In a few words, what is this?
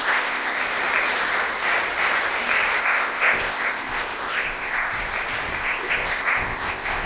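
applause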